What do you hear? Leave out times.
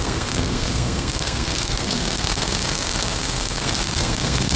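Gas burner flame hissing under a glass test tube, with scattered faint crackles and ticks as intercalated graphite expands in the heat.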